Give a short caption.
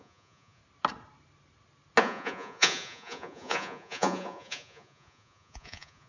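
Handling noise.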